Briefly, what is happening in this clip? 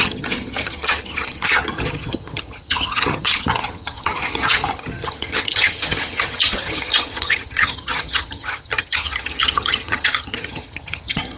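Close-up chewing and crunching of spicy whelk and cucumber noodle salad, with many short wet mouth clicks.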